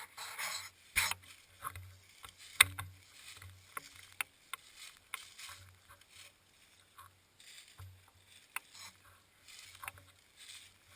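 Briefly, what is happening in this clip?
Footsteps crunching and rustling through dry fallen leaves, with irregular sharp crackles and clicks.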